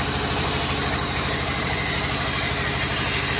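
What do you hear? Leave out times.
Large band saw mill running with a steady drone while a wooden plank is fed through the blade and ripped lengthwise, with a hiss that comes and goes.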